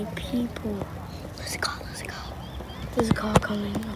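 Hushed, whispered voices close to the microphone in short snatches, with a couple of sharp clicks about three seconds in.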